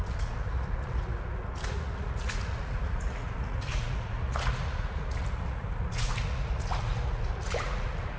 Williamson Creek, Austin, TX, USA - Walking in a Tunnel
Recorded with a pair of DPA 4060s and a Marantz PMD661